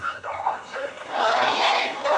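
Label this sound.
crowd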